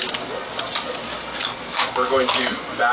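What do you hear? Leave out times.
A handful of short, sharp clicks and taps from small plastic vegetable cups being handled and emptied while their juice is drained, with some low muttering.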